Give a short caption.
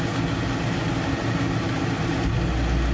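RV air conditioner running loud, a steady mechanical hum.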